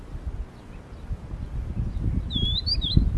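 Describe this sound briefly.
Birds calling.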